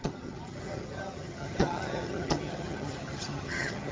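A heavy cleaver chopping through a large trevally into a wooden block. There are two sharp strikes in quick succession at the start, then two more about two and two and a half seconds in.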